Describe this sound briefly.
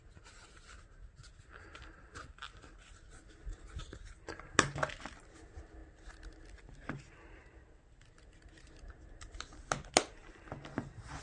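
Hand-stitching a leather wallet in a wooden stitching clamp: sharp clicks and snaps of needles and thread being pulled through the leather over a steady box-fan hum.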